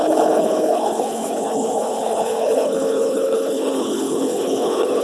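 Ridgid Shop-Vac motor running steadily, drawing air through a Dust Deputy cyclone and hose, a constant hum with a hiss of moving air.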